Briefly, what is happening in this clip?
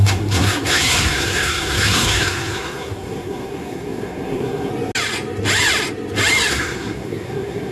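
Electric power drill running and boring into a wall, in repeated surges of load.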